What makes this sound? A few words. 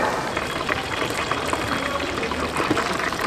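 deep frying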